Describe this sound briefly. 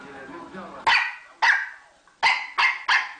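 Bichon Frise play-barking.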